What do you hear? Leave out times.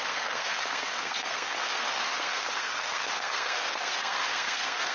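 Heavy rain falling on a tent's fabric: a steady hiss with scattered sharp ticks of single drops.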